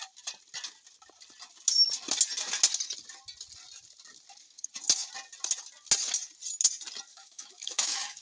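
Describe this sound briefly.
Steel plate armour clanking and rattling as two armoured fighters move and grapple, with irregular sharp metallic strikes of swords on plate.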